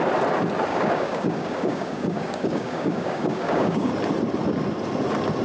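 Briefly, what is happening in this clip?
Gusty wind blowing across the microphone: a steady rushing noise with irregular short knocks and pops.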